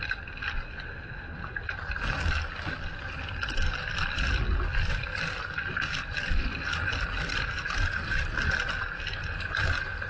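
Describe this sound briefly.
Ride-along noise of a bicycle on the move.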